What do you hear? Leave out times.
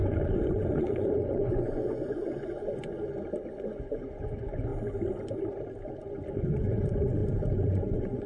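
Scuba diver's regulator breathing underwater.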